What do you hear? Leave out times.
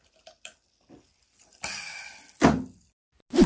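Carbonated drink fizzing in a cup.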